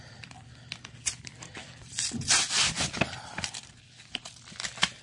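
Clear plastic blister pack of trading cards being worked open by hand: crinkling and crackling of the stiff plastic, with a louder tear about two seconds in.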